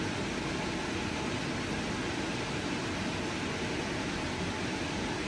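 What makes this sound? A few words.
car wash dryer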